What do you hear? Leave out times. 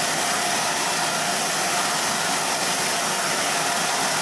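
Titan TTB350VAC 1300 W wet and dry vacuum cleaner running steadily at full suction as its floor nozzle picks up water from a tiled floor.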